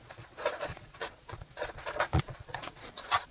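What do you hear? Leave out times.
Pen writing on sticky notes: quick, irregular scratching strokes mixed with small taps and rustles of paper on a desktop.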